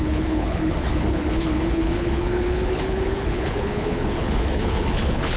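Cabin noise of a Volvo hybrid city bus on the move: a whine rising slowly in pitch as the bus gathers speed on electric drive, with light rattles from the interior. Near the end the diesel engine cuts back in and the sound grows louder and rougher.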